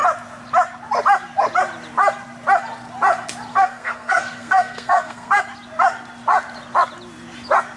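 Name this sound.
dog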